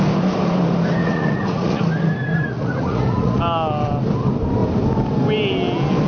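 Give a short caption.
On board a moving roller coaster: the steady rumble of the train running along the track with wind on the microphone, and riders' voices shrieking and calling out now and then.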